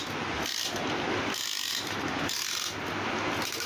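Short metallic scraping strokes, about four of them roughly a second apart, as a piston-pin circlip is worked into the piston of an R180 diesel engine.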